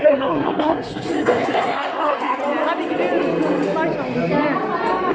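Crowd chatter: many voices talking over one another in a large hall.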